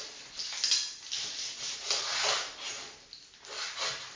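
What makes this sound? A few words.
knife cutting meat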